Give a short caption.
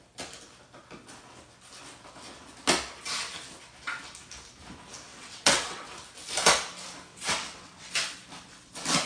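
Hard bed-frame legs and parts being handled and set down: about a dozen irregular clacks and knocks.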